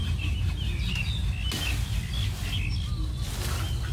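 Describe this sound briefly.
Small birds chirping and twittering steadily, with a few sharp snips of pruning shears cutting twigs.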